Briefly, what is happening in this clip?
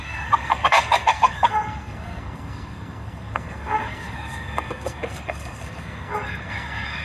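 Gamefowl roosters calling.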